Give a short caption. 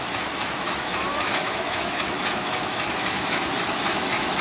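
Diesel-hauled express train running through a station without stopping. The sound grows steadily louder as the locomotive draws level, with a rapid, even clicking of wheels over the rail joints.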